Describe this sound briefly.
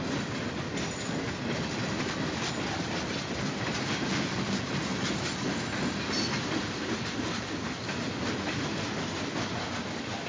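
Freight train cars rolling past, a steady rumble of steel wheels on rail with clickety-clack over the rail joints.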